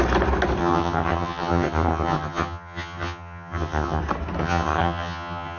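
Marshall speaker cabinet rolling on its casters over rough gravel and tarmac: a continuous clattering rattle of small wheels with irregular clicks and knocks, one sharper knock a little past four and a half seconds in, over a steady low rumble.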